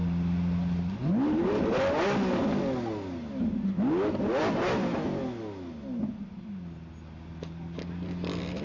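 A car engine idling, then revved hard twice in a row, the pitch climbing and dropping back each time, with a short blip of the throttle after and a return to idle; another rev begins near the end.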